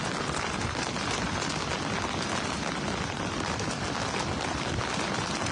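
Steady hiss of rain and water running across wet concrete, with a few faint scattered taps.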